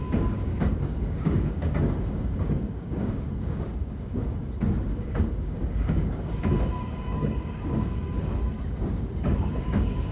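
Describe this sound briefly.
NYC Subway R143 cars of a J train rolling past along an elevated station, with a steady rumble and rapid clicking of wheels over rail joints. A high wheel squeal comes and goes several times as the train takes the curve.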